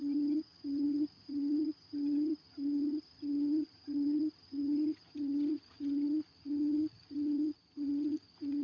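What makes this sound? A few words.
quail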